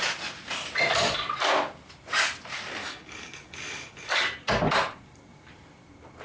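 A door being handled in a small room: a loud knock about a second in and another around five seconds, with softer clatters between. Then it goes quiet apart from a faint steady high-pitched hum.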